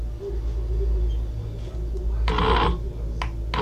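Soup maker blending on its pulse setting: the motor runs with a low, steady hum, and the blade churns the soup ingredients in two louder bursts, about a second apart, in the second half.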